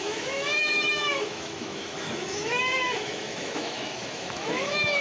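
Domestic tabby-and-white cat meowing three times, about two seconds apart, each meow rising and then falling in pitch: the cat begging for milk.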